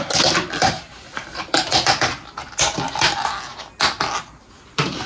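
Snap-on plastic lids being pried off takeout food containers: clusters of sharp plastic clicks and crackles with short pauses between them.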